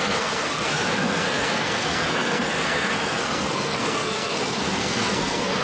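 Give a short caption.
Steady heavy rain.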